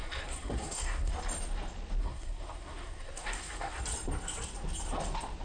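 A wolf dog moving about, making scattered short taps and scuffs with a few brief whimpers.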